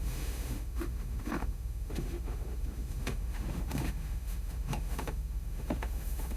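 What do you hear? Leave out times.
Cardboard packaging being handled: a brown cardboard inner box sliding out of its printed paperboard outer box, rubbing and scraping with a few light knocks.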